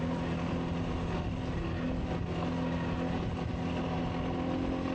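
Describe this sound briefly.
Quad bike engine running steadily under way.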